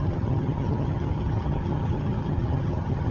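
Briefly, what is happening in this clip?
Detroit Diesel Series 60 12.7-litre inline-six diesel in a Peterbilt 389 glider idling steadily, heard from inside the cab.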